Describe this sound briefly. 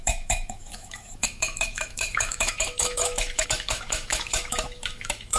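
Wire whisk beating egg, milk and sugar in a glass mixing bowl, its wires clicking quickly and steadily against the glass.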